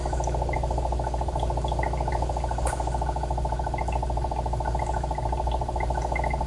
The sound of an air filter in a fish tank. Apologies for the sniffle in the middle.